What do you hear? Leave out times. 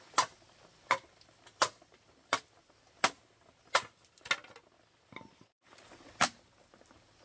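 Steady hiss of heavy rain.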